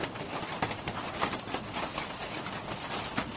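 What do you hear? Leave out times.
Hailstorm: a dense, steady hiss of hail and rain coming down, with many sharp clicks of hailstones striking surfaces.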